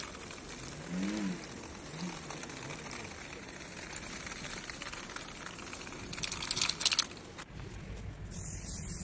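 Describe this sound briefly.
Aerosol spray-paint can hissing in short bursts over a steady low outdoor rumble.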